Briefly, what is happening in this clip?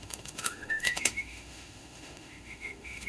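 Soft human whistling.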